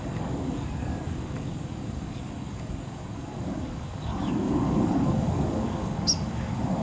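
Distant low rumble of a Sukhoi Su-30's twin jet engines on landing approach, swelling a little about halfway through as the jet comes closer. A single short, high chirp falling in pitch sounds near the end.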